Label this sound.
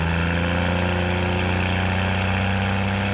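diesel engine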